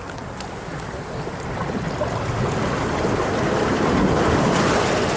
老梅海岸 Shimen Dist., New Taipei City - The sound of the waves